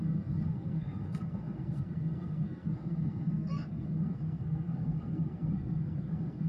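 Steady low drone inside a jet airliner's cabin as it taxis, its turbofan engines at low taxi power. A short high warbling chirp sounds about three and a half seconds in.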